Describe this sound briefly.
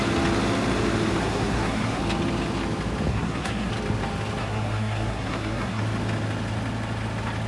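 Mini excavator's diesel engine working under hydraulic load, with knocks and clatter as concrete blocks drop from its bucket into a mini dumper's skip.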